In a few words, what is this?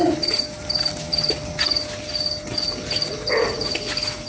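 cricket, dog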